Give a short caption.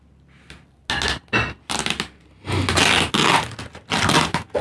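A few small snips and clicks as scissors cut into packing tape on a cardboard parcel.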